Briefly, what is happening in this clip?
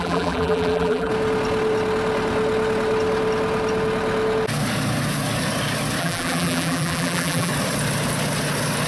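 Engine droning steadily inside a vehicle's cab with a steady whining hum.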